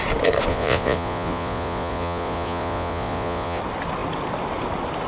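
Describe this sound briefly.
Steady rushing of a small stream.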